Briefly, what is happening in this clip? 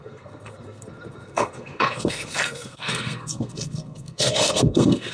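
Short, irregular scraping strokes of a steel scraper blade shaving black enamel paint off the edges of a cast-iron part, along with a cloth rubbing over the metal.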